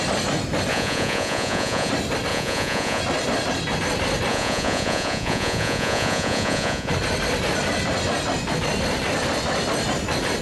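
Steel wheels of a coal train's hopper and gondola cars pounding across a railroad diamond crossing: a loud, continuous clatter of metal bangs as wheelset after wheelset hits the crossing.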